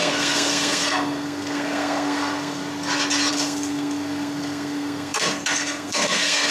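Wire cheese harp being drawn through set curd in a stainless steel pan, cutting it into cubes: soft swishing strokes, with two sharp metallic knocks of the wire frame against the pan about two thirds of the way in. A steady low hum runs underneath.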